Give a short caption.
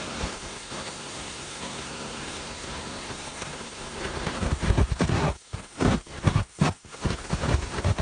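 Handheld plasma cutter cutting through sheet metal.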